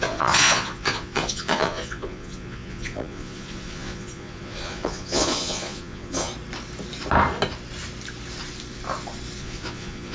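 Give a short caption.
Irregular clinks and taps of a metal spoon and chopsticks against bowls and dishes during a meal, with a few sharper knocks among them.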